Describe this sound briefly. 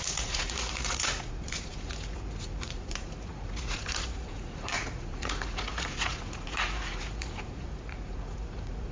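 Food packaging crinkling and rustling in irregular bursts, with sharp crackles, as wrappers are handled and crumpled.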